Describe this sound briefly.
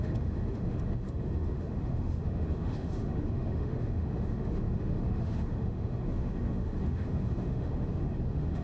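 JR West 485 series electric train running at speed, heard from inside the driver's cab: a steady low rumble of the wheels and running gear on the rails, with a few faint clicks.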